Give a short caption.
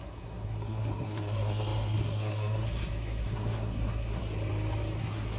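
Diesel engine of a JCB 3DX backhoe loader running under load while its backhoe digs and swings soil.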